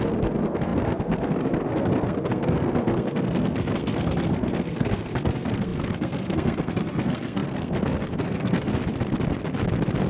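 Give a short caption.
Loud, steady wind buffeting the microphone on an open motorboat running at about 40 mph, with the boat's running noise mixed in beneath it.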